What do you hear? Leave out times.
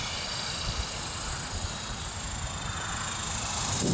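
Electric RC helicopter (a modified Esky Honey Bee fixed-pitch with a Slo-Max 300 main motor and a GWS direct-drive tail motor) whining in flight, its high pitch swelling and dipping as it manoeuvres.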